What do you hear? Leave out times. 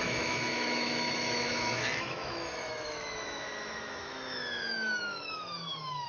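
Mafell ZK 115 Ec cutter's electric motor running at full speed as its cutter head mills tenons across four timber beams, with the noise of the wood being cut.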